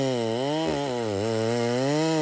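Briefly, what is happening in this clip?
Chainsaw with a 36-inch bar cutting a felling notch into the base of a large cedar. The engine pitch rises and falls as the bar works under load.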